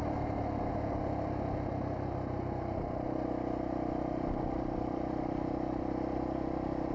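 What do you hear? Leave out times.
1998 Honda XR250R's single-cylinder four-stroke engine running as the bike rides along.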